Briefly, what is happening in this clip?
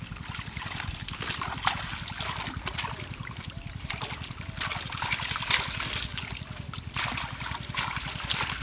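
Pond water sloshing and dripping, with irregular small splashes and rustles as a net is dragged by hand through thick water hyacinth. A steady low rumble runs underneath.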